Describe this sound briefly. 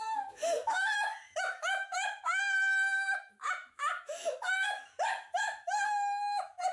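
A woman laughing hysterically: loud, high-pitched honking laughter in quick pitched bursts, broken by several long held squeals.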